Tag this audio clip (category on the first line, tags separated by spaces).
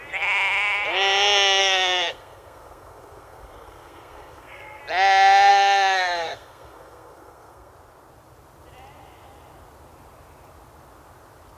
Sound effects > Animals
field-recording skyline city park